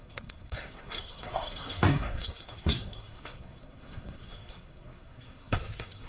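Handling noise from a camera being jostled and swung about: a string of thumps, knocks and clatter, loudest about two seconds in, over a steady low hum.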